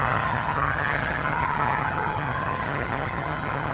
Canada Nova de St.ª Luzia, Angra do Heroísmo, Portugal - Escola Alto das Covas
These recordings are part of the Linschoten Workshop, a work done with the students of the Francisco Drummond school of eighth year.
A sound landscape workshop with which a mapping has been made walking the city of Angra do Heroísmo, a world heritage site, through the Linschoten map, a map of the XVi century, which draws the Renaissance city. With the field recordings an experimental concert of sound landscapes was held for the commemorations of UNESCO. 2019. The tour visits the city center of Angra. Jardim Duque da Terceira, Praça Velha, Rua Direita, Rua São João, Alfandega, Prainha, Clube Náutico, Igreja da Sé, Igreja dos Sinos, Praça Alto das Covas, Mercado do Duque de Bragança-Peixeria.
Recorded with Zoom Hn4pro.
*This is the sound of kids playing arround at school.
8 November 2019, 09:30